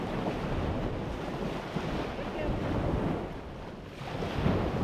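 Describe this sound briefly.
Small waves breaking and washing up a shingle beach, with wind buffeting the microphone.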